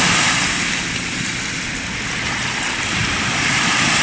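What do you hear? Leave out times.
Small waves washing up and drawing back over sand right at the water's edge.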